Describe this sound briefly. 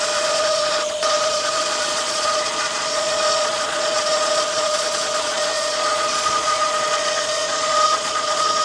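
Root 3 Lite CNC machine's spindle running with a steady whine while its bit mills copper-clad PCB board.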